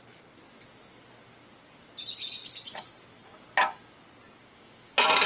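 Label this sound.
pot lid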